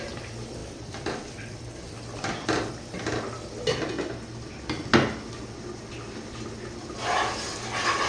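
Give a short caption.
Cookware clatter: a wooden spatula stirring and scraping semolina frying in ghee in a nonstick pot, with sharp knocks against the pot, and the lid of a steel cooking pot handled with a few clanks.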